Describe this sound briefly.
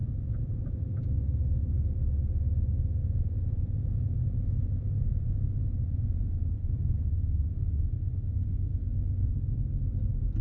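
Scania S520's V8 diesel heard from inside the cab while driving, a steady low rumble.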